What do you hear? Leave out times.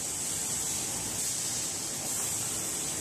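Automatic bottle filling and foil sealing machine running: a steady, loud hiss over constant machine noise.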